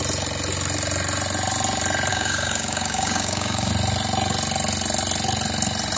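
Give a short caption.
Mamod toy steam traction engine under steam, giving a steady, quiet hiss as it runs.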